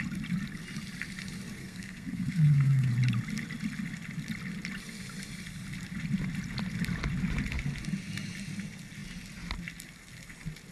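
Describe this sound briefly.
Scuba regulator breathing heard underwater.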